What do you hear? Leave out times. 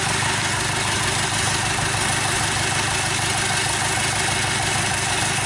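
Engine of a small tracked rice-sack carrier idling.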